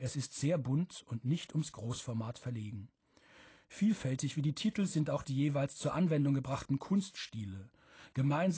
Produktion: Deutschlandradio Kultur/Norddeutscher Rundfunk 2009